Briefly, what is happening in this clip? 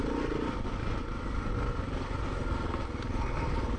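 Dirt bike engine running under way over a rough, rutted dirt track, its revs rising and falling as the rider works the throttle.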